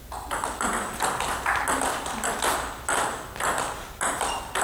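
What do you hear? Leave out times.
Table tennis ball clicking off rackets and the table, faint.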